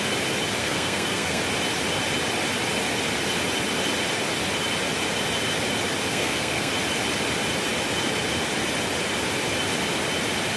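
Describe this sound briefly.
Swollen river in spate, its water rushing in a steady, loud roar of noise, with a thin steady high-pitched tone running through it.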